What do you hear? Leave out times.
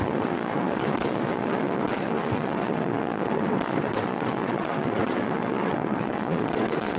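Many fireworks and firecrackers going off at once: a continuous rumbling wash of bangs with frequent sharp cracks.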